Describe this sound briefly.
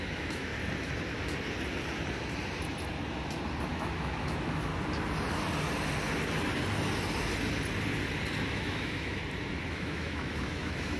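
Steady city road-traffic noise, an even rumble with a low hum that holds at one level.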